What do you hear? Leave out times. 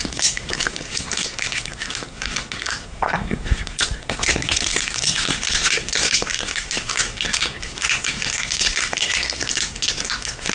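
Dry chili flakes pouring and being shaken out of a plastic tub onto a plate, making a dense crackling patter.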